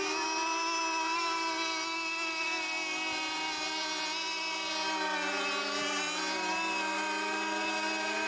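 Several 2.5 cc two-stroke methanol engines of RC racing boats running flat out, a high buzzing whine, with their pitches dipping and rising as the boats turn and pass.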